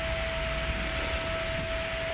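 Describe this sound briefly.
A machine running steadily, with a constant high whine over a hiss and a low rumble.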